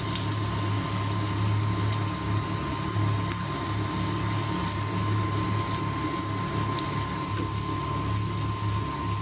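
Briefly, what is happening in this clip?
Bacon sizzling and crackling on a hot electric grill plate, over a steady low hum.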